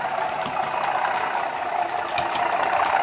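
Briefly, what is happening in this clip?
Bachmann Class 37 model's DCC sound decoder playing the thrash of a Class 37 diesel engine working hard, through the model's small speaker, growing a little louder as the locomotive passes.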